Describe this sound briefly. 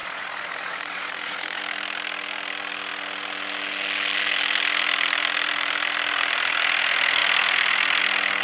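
Helicopter flying toward the listener while herding horses.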